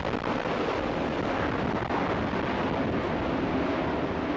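Twin-engine jet fighter's engines at full power during a catapult launch from a carrier deck: a loud, steady roar.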